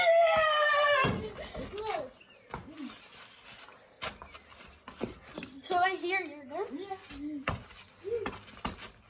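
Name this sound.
football kick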